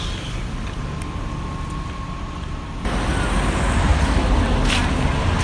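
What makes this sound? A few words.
background noise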